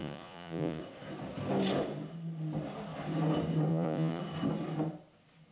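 A chair dragged across wooden floorboards, scraping with a low, steady drone, with a knock about one and a half seconds in; the scraping stops shortly before the end.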